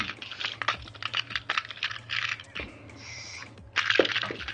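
A clear plastic bag of small pin badges being handled: crinkling plastic with many quick, light clicks and rattles.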